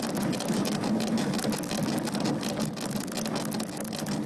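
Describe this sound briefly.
Trek Top Fuel 9.9 SSL full-suspension mountain bike ridden on a dirt trail.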